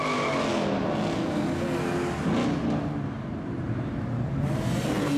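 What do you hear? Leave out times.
Performance car engines revved hard again and again, their pitch sweeping up and down over a loud rushing noise.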